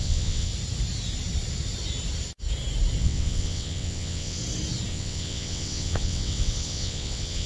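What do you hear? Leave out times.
Steady chorus of summer-night insects, crickets among them, with a steady low rumble underneath.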